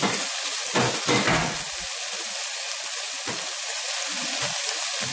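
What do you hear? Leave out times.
Strips of carrot, celery, pepper and zucchini sizzling in butter in a frying pan, stirred with a wooden spatula.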